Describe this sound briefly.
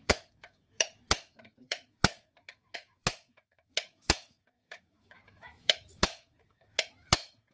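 A hand hammer striking a steel punch to set the rivets that fix a new lining to a truck brake shoe: a series of sharp metal-on-metal blows, many in quick pairs. Improvised riveting, with a home-made block holding the rivet head in place of a rivet press.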